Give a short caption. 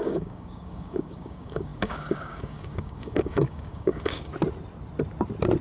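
A skateboard wheel with its bearings being pushed and twisted by hand onto its truck axle, a tight fit.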